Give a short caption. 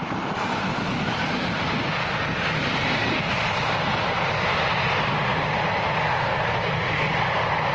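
Boeing 737 jet airliner's engines running loud and steady throughout, a deep rumble under a faint whine that shifts in pitch.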